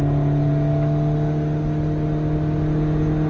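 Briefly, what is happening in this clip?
A car's engine heard from inside the cabin while it is driven hard on a race track.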